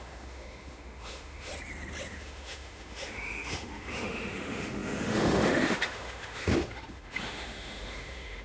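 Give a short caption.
Traxxas X-Maxx brushless RC monster truck driving on gravel, with a faint wavering motor whine and irregular clicks and rattles.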